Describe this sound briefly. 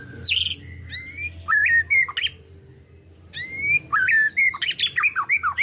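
White-rumped shama (murai batu) singing its rapid 'ketrekan' chatter.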